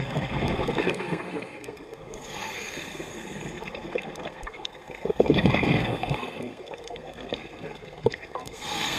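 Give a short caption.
Scuba diver breathing through a regulator underwater.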